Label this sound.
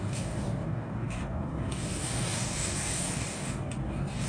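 paper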